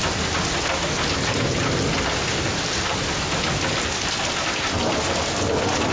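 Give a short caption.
Thunderstorm: steady rain falling.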